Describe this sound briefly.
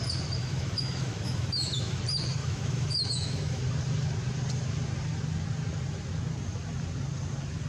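Young long-tailed macaque squealing.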